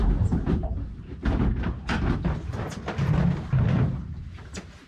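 Irregular knocks, clunks and clatter of scuba gear being handled and moved about on a metal boat deck, with a few heavier thuds about halfway through.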